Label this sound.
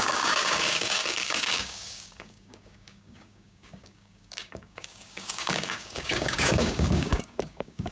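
food crushing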